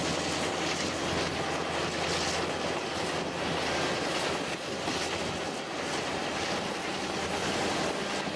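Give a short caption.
Train running at speed behind a GM-built JŽ 661 'Kennedy' diesel locomotive, heard from an open window: wheels rumble and clack over rail joints, with a steady low drone underneath.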